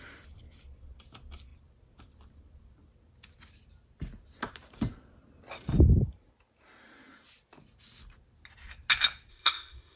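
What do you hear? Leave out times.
Handling of a steel CZ 97B pistol frame with its grips on a rubber bench mat: scattered light clicks and knocks.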